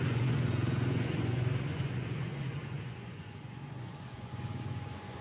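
Low engine rumble of passing road traffic, swelling over the first two seconds and then easing.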